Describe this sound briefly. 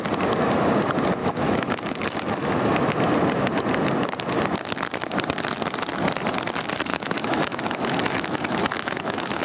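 Strong wind blowing across the microphone over the steady rush of heavy surf breaking on the beach, storm waves driven in ahead of a hurricane.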